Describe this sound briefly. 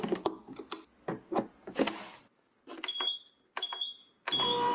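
Hand whisk beating a creamy mixture in a glass bowl, with quick, regular strokes clicking against the bowl, after scattered clicks and a louder stretch of mixing noise.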